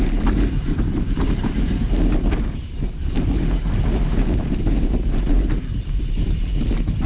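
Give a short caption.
Wind buffeting the microphone of a mountain bike ride over a rough trail, with a constant low rumble and the clatter and knocks of the bike bouncing over roots and rocks.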